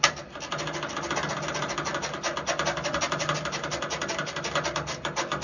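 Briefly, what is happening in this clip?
Sheet-metal front casing of a Glow-worm Ultimate 120ff boiler being unfastened and lifted off by hand: scattered clicks and knocks.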